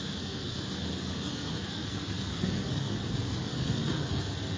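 Water churning and boiling up in a canal lock chamber as it fills, a steady rushing noise with a low hum underneath.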